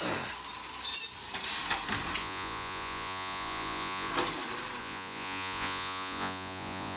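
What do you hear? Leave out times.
Side-loader garbage truck running while its automated side arm lifts and empties wheelie bins.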